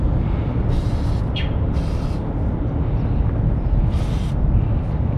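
Three short hisses of an aerosol spray can spraying lubricant onto the rusted lower bolt of a semi truck's rear shock absorber: about a second in, about two seconds in, and just after four seconds. A steady low rumble runs underneath.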